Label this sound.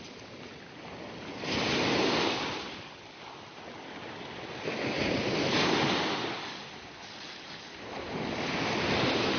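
sea waves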